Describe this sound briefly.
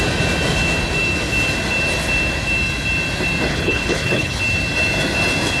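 Freight train cars rolling steadily through a road crossing, a continuous rumble and clatter of wheels on rail that swells a few times as heavier stretches of the train pass. A thin steady high-pitched tone runs underneath.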